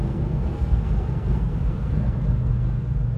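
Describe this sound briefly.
Car engine and exhaust drone with road noise, heard from inside a car cruising on a highway.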